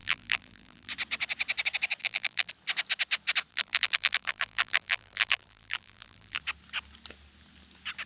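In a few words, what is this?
animal call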